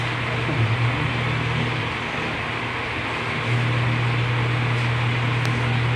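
Steady mechanical hum over a hiss. A low drone drops away, returns briefly about half a second in, and comes back steadily about three and a half seconds in.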